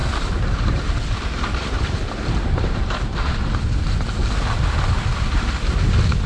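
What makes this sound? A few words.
wind noise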